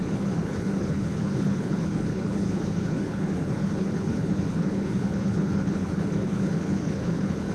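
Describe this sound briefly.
A fan motor running with a steady low hum and an even airy rush.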